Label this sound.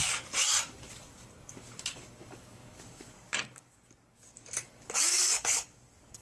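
drill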